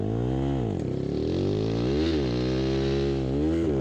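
Viar Cross X 200 trail bike's single-cylinder engine revving up and down under throttle, with short sharp blips about two seconds in and near the end.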